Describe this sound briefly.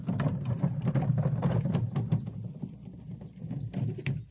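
Homemade chipboard hay press tipped onto its small wheels and rolled over rough, bumpy garden soil, its wheels and box rattling and clattering.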